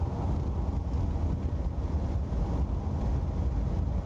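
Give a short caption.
Steady low rumble of a car on the move: road, engine and wind noise heard from inside the car.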